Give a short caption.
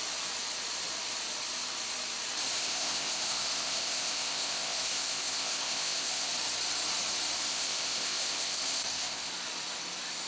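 Automatic syringe assembly machine running.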